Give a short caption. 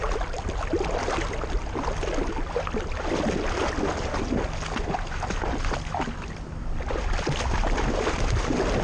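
Water splashing and sloshing as an English Setter swims and wades through a creek, close to a camera strapped on its back, in an uneven run of small splashes.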